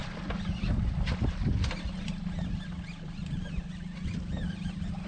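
Wind rumbling on the microphone aboard a small boat at sea, with a few sharp clicks or knocks in the first two seconds.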